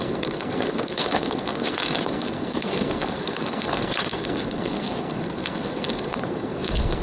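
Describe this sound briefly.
Dry twigs and brush crackling and snapping as someone pushes through dense undergrowth, in irregular sharp snaps.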